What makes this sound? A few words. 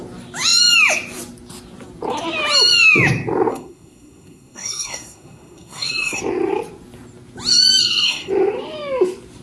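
kitten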